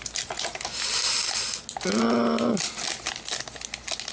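Foil booster pack crinkling and tearing as it is ripped open, in a run of sharp crackles. About two seconds in, a voice gives a short, steady hum.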